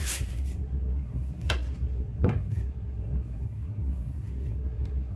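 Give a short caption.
A power tool's spinning abrasive head scouring a piece of oak in three spells.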